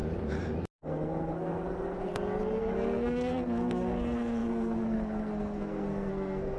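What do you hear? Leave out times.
Motorcycle engine running under way at fairly steady revs, its pitch drifting slightly up and down.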